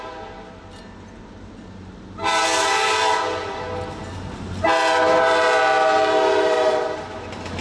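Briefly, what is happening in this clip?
A passenger train sounds its horn in three blasts, the last the longest.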